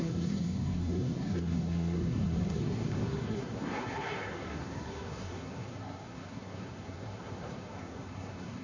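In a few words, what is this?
vehicle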